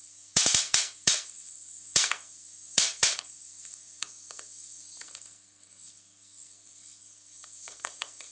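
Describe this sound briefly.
High-voltage sparks from a TV flyback transformer with a voltage tripler (about 20 kV) snapping across pencil graphite shaded on paper. The sharp cracks come irregularly.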